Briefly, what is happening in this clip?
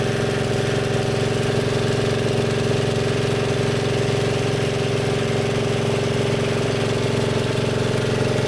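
Diesel engine of a high-pressure washer running steadily.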